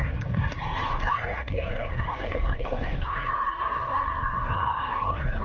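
Spectators shouting and cheering, several voices overlapping in rising and falling yells, as a runner advances on a base hit. Near the middle one voice takes up a long, held yell that carries on to the end.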